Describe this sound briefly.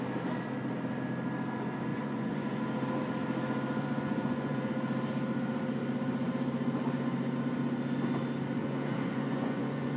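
KiHa 40 diesel railcar heard from the seat directly above its engine.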